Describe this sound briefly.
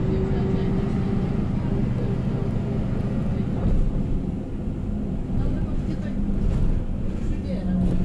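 Inside a MAN NG313 articulated bus under way: the MAN D2866 inline-six diesel running steadily and the ZF 5HP592 automatic gearbox whining, the whine's pitch shifting with road speed.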